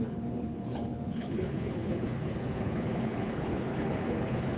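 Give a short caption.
Commuter train running, heard from inside the car: a steady rumble of wheels and motors.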